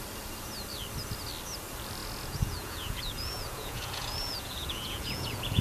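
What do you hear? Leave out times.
Small birds chirping in short, high calls over a low steady rumble.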